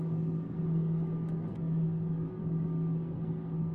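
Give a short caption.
Cabin noise of an Airbus A319 in flight, heard from a window seat: a loud, steady drone of the jet engines and rushing air, with a strong low hum and fainter steady higher tones.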